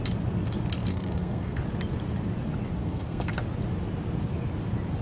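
Fishing tackle being handled: light metallic clicks and a short clinking clatter about half a second in, as rods, reel and a metal-bladed spinnerbait knock together, then a few more scattered ticks. A steady low hum runs underneath.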